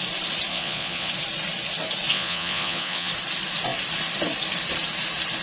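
Raw chicken drumsticks frying in hot oil in a pan: a steady sizzling hiss with a few light clicks as the pieces settle.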